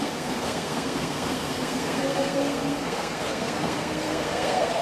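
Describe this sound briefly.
Semboku 3000-series electric train pulling out of the station, its traction motor whine rising slowly in pitch as it gathers speed, over the steady rumble and clatter of wheels on the rails.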